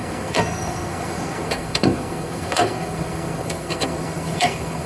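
Plastic bumper clips being snapped into place: four sharp clicks at uneven intervals, a second or two apart, with a few fainter ticks between them.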